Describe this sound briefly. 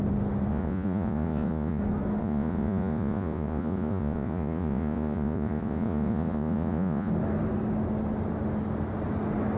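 A steady, low engine drone with a constant hum, over a haze of wind and water noise.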